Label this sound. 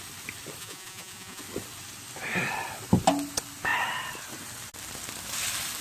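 frying meat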